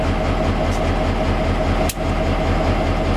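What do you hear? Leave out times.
Canadian Pacific diesel-electric freight locomotive running close by.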